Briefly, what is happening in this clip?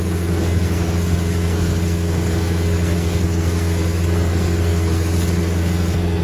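Motorboat engine running steadily at cruising speed, an unchanging low hum.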